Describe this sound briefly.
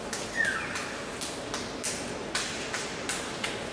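Scattered handclaps from a sparse audience in a large hall.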